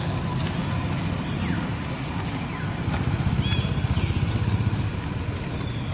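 Steady low outdoor rumble, with a few faint high-pitched squeaks that fall in pitch, the clearest a little after the middle.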